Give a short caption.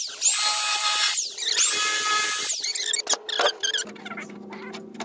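Corded jigsaw cutting through a thin beadboard panel.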